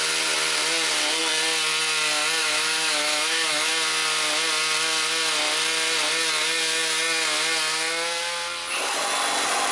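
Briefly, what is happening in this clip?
Corded Dremel Velocity oscillating multi-tool with a 7-amp motor cutting into a wooden board, a steady pitched hum that wavers slightly in pitch under load.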